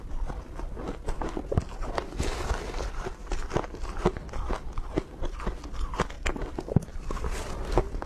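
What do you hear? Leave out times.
Close-up crunching and chewing of a mouthful of soft, snowy shaved ice, a dense run of small crackles and crunches, along with gloved fingers digging into and grabbing the ice in the tub.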